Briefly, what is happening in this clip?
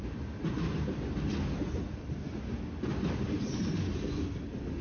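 Freight train of autorack and centerbeam cars rolling past at close range: a steady rumble of steel wheels on rail, with repeated irregular clacks as the wheels pass over the track.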